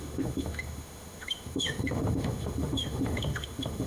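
Dry-erase marker writing on a whiteboard: light taps and scratches of the strokes, then a quick run of short, high squeaks from about one and a half seconds in.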